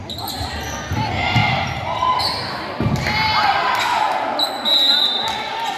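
Indoor volleyball rally in a gymnasium: the ball being struck, sneakers squeaking on the hardwood court, and players calling out, all with hall echo.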